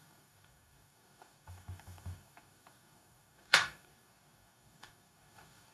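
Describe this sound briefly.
Handling noise of a small mold and resin cast worked on a plastic cutting board.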